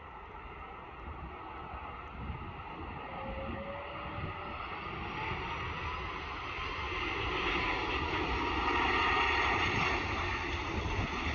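Jet engines of an Airbus A330 freighter on final approach, a steady roar that grows louder as the aircraft comes in low and passes close and is loudest about nine and a half seconds in. Faint whining tones rise slowly in pitch through the middle.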